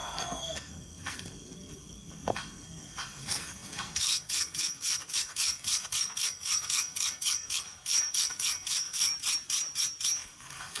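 Steel hole saw held against a spinning wire wheel brush, a harsh scratching that pulses about four to five times a second for some six seconds as the bristles clean the cutter. A short loud scrape comes near the end.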